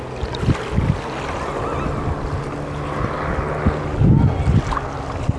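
Wind gusting against the microphone, strongest about four seconds in, over a steady low hum and the faint wash of calm sea water.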